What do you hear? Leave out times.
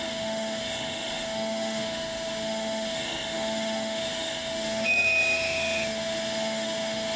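Steady hum and airy hiss of a hot-air rework gun and BGA heating station running.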